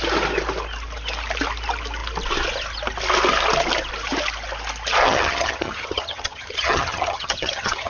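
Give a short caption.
Water from a hose pouring into plastic basins and buckets, splashing and churning as they fill. The pour swells and eases in stretches, with a few short knocks among it.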